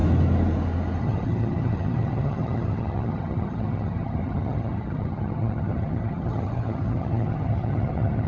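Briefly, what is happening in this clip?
An MBTA commuter rail train rolls past.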